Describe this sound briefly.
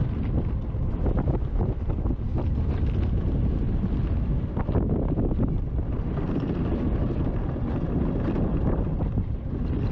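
Heavy wind noise buffeting the microphone during a ride on a HECHT 59399 electric ATV, over the low rumble of the quad moving across rough ground, with frequent small knocks.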